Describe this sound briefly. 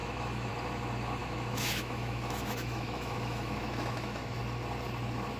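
Steady low hum with a background hiss from a running aquarium pump.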